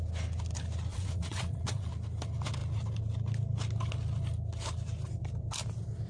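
Wooden matches handled and scraped against the striker strip of a matchbox: a run of small clicks and scratches, with a sharper strike near the end as a match flares alight.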